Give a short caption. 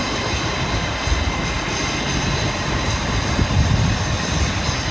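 Electric trains running through a station. First a Hitachi Azuma (Class 800/801) pulls away with a steady rumble.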